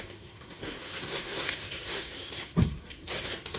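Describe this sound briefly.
Irregular rustling and crinkling of things being handled close to the microphone.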